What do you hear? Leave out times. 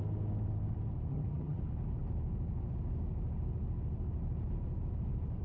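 Peterbilt semi truck's diesel engine running steadily at highway cruising speed with road and tyre noise, heard from inside the cab.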